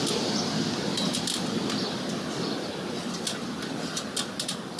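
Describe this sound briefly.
Handling noise as a sheepskin is shifted on the stepladder it is tied to.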